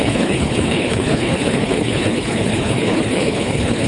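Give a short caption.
Steady in-flight noise of an Airborne XT Tundra weight-shift ultralight trike: its pusher engine and propeller running at an even cruise setting under a constant rush of wind.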